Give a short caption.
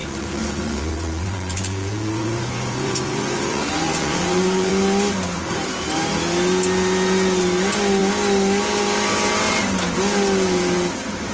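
Hillman Imp's four-cylinder engine heard from inside the cabin, revving hard and dropping back through gear changes.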